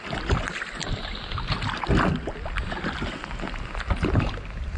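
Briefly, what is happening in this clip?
Oars of an inflatable pontoon boat being rowed on a lake, with irregular low thumps and knocks over a steady hiss of rain falling on the water.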